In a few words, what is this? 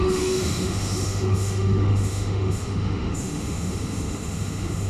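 diesel train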